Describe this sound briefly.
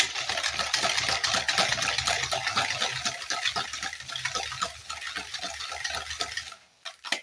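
Wire balloon whisk beating eggs and sugar in a bowl: fast, rattling strokes against the bowl's sides.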